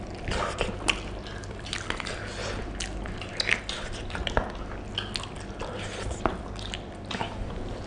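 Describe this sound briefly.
Wet mukbang eating noises: lip smacks, chewing and biting as pork leg curry is gnawed off the bone, with rice and curry squished by hand, heard as an irregular scatter of short wet clicks.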